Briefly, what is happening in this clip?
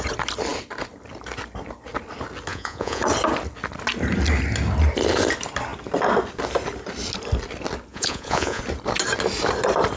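People eating at a table: chewing and crunching, with chopsticks and spoons clicking irregularly against porcelain bowls.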